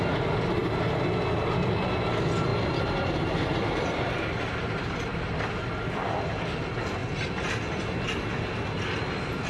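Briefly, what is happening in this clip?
Empty grain hopper wagons of a freight train rolling past, wheels clicking over the rail joints now and then, with a steady high-pitched squeal from the wheels over the rumble of the train.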